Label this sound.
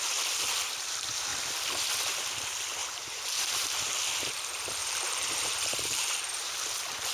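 ambient noise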